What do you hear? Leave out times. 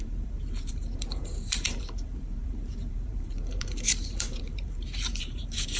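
Clicks and snaps of a Milwaukee Fastback folding utility knife being worked by hand as its blade and fold-out bit holder open, close and lock into place. Sharp clicks come at irregular intervals, about a dozen loud ones, over a faint low hum.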